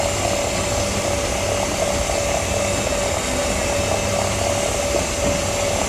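Steady droning hum over an even hiss, one constant tone held throughout with no calls or other events.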